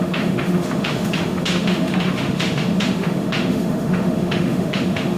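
Chalk writing on a chalkboard: short, sharp taps and scrapes at an irregular pace, a few strokes a second.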